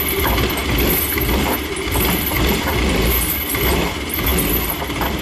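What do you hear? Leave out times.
Engine-like mechanical clattering with regular ticks and a steady buzz.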